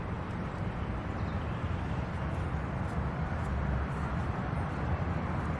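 Steady outdoor background noise with a low rumble and a few faint high ticks.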